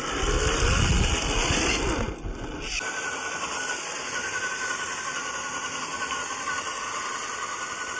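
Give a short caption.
Whine of an RC crawler's 540 35-turn brushed electric motor and gears, with the pitch wavering as the throttle changes.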